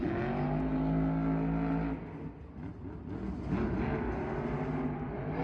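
Monster truck's supercharged V8 engine revving: the revs are held steady for a couple of seconds, drop back, then climb again.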